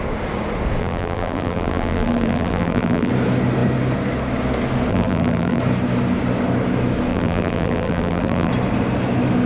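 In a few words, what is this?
boat engine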